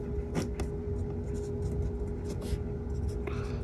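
Felt-tip marker writing on a whiteboard: a few short, faint scratching strokes, over a steady low electrical hum.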